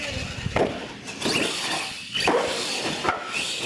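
R/C monster truck's motor whining, rising and falling in pitch with the throttle, with several knocks and clatters as the truck lands off the ramps and bounces on the concrete floor.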